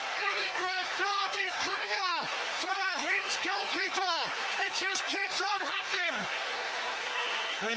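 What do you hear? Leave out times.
Football stadium crowd cheering and singing to celebrate a goal: a loud mass of voices rising and falling over a steady roar.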